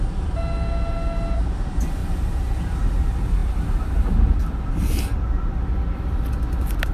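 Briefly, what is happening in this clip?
Hanshin 9000-series electric train running between stations, heard from inside the car: a steady rumble of wheels on rail and traction equipment.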